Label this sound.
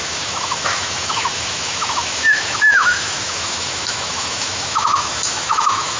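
bird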